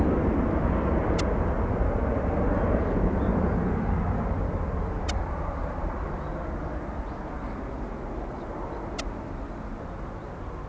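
Jet noise from a Boeing 737-800's CFM56-7B turbofan engines as the airliner climbs away after takeoff, a steady rumble that fades as it recedes.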